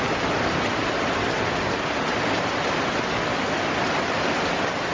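Heavy rain pouring steadily onto palm fronds and trees, a loud, even hiss.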